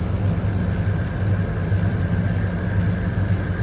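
A steady low hum with a faint hiss.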